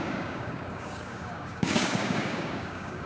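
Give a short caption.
Repeated bursts of automatic gunfire, loud and rapid, in several long volleys with brief lulls between them.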